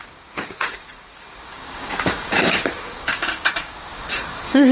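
A claw hammer striking and tapping an Xbox hard drive, with a handful of sharp knocks and light clicking and clattering of the broken metal and plastic pieces. A short vocal sound comes near the end.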